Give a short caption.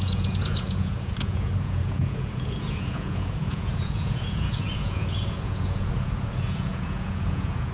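Outdoor pond ambience: birds chirping.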